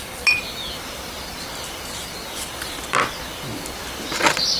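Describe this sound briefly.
Small metal drill parts gripped in pliers clinking and tapping against a glass jar and a rubber tray as they are brushed and dipped in liquid. The clinks are sharp and scattered.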